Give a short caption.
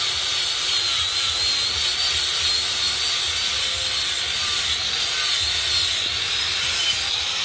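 Electric angle grinder grinding a steel knife blade, its high whine dipping and recovering over and over as the disc is pressed into the metal and eased off.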